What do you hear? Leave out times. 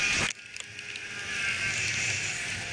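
Polaris snowmobile engine running under throttle.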